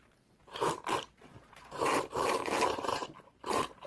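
A man slurping and lapping water from a pet water bowl with his face down in it, like a dog drinking. A short burst of slurps comes about a second in, a longer run of wet slurping follows from about two seconds, and one more comes just before the end.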